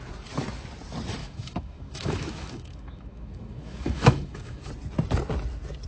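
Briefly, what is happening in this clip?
Cardboard boxes being shifted and flipped over by gloved hands in a dumpster: irregular rustles, scrapes and knocks.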